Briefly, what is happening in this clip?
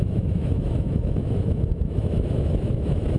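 Touring motorcycle cruising at highway speed: a steady low engine drone mixed with road and wind noise.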